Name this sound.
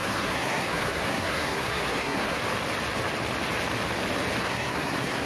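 firecrackers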